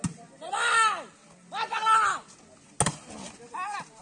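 A volleyball struck twice: a sharp smack just after the start, likely the serve, and a louder smack about three seconds in. Between the two hits come two long, loud shouts whose pitch rises and falls.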